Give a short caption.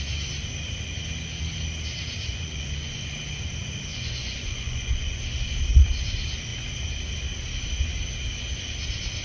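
A summer night insect chorus of crickets and katydids.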